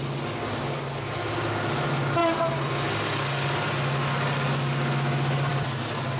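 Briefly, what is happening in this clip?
Two CC 205 diesel-electric locomotives working in double traction, passing under power with a steady deep engine drone, over the rumble and clatter of the long train of coal hopper wagons on the rails.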